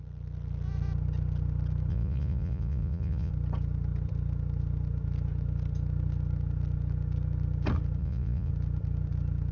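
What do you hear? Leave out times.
1996 Mazda MX-5 Miata's supercharged 1.8-litre four-cylinder, with FastForward MP62 supercharger and Racing Beat exhaust, idling steadily close to the tailpipe.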